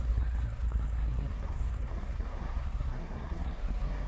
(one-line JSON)
{"title": "Bergiusstr., Neukölln, Berlin - ambience, traffic hum and crickets", "date": "2013-07-24 21:30:00", "description": "Bergiusstr., Neukölln, Berlin, the road is closed. distant traffic hum, crickets and a light breeze in poplar trees, barely audible, an angry young man.\nSonic exploration of areas affected by the planned federal motorway A100, Berlin.\n(Sony PCM D50, DPA4060)", "latitude": "52.47", "longitude": "13.46", "altitude": "34", "timezone": "Europe/Berlin"}